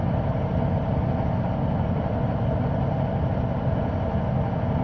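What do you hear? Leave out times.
Caterpillar C9 ACERT diesel engine of a 2004 Neoplan AN459 articulated transit bus running steadily, heard from inside the bus, with a constant tone over the low engine drone.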